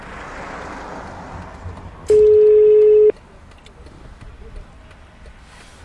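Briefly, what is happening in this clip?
Telephone ringback tone heard through a mobile phone as a call is placed.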